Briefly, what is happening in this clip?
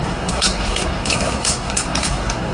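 Plastic packaging crackling and tearing as a sealed item is opened by hand: a string of separate sharp crinkles.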